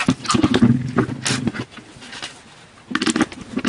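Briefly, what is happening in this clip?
A Phillips screwdriver backs small screws out of the plastic housing of a 2008 Honda Civic master power-window switch, with scattered clicks, scrapes and rattles as the switch unit is turned over and handled on a table.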